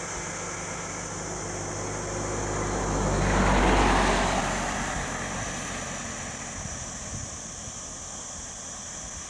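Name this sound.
road traffic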